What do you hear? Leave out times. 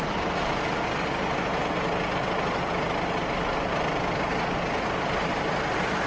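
A 2013 Audi A3's engine idling steadily, with an even hiss over it.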